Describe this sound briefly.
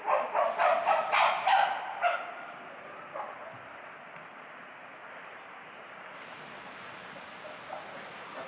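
Chimpanzees calling.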